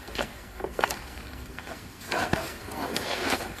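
Light clicks and knocks of a detached plastic car door panel and its cables being handled, a few spread through with a small cluster about two and a half seconds in.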